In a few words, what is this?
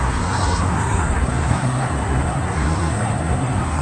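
ambient noise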